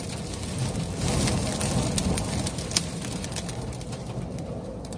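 Wind-blown dust and grit hitting a car's windshield and body in a dust storm, heard from inside the cabin: a steady rush of wind with many small ticks.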